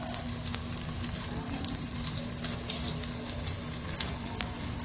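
Flour-battered minute steaks frying in oil in a pot: a steady sizzle with scattered small pops and crackles.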